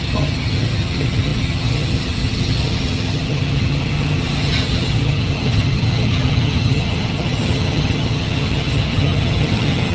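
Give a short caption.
Diesel passenger train running slowly past a station platform, with a steady low engine drone and a rolling hiss from the wheels.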